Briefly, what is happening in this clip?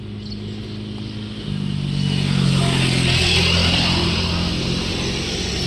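Motor vehicles passing on a road close by, engines running steadily.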